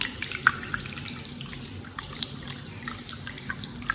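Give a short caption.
Hot spring water running and dripping into a rock-lined bath: a steady trickle with a constant patter of drops.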